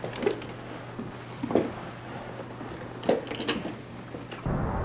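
A few short knocks and rustles in a small room as people get up from rolling office chairs. Near the end a steady low rumble cuts in.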